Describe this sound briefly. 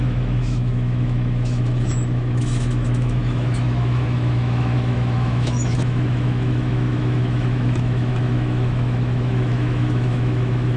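Kubota M6040 tractor's diesel engine running at a steady idle, heard from inside the cab, with no change in pitch.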